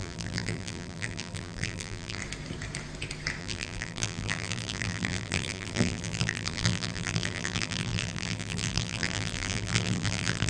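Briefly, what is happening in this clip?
A Slovenian choir imitating a rainstorm with body percussion, the rubbing, snapping and patting of many hands, building gradually from a faint patter to a dense hiss. It is heard played back over the hall's speakers.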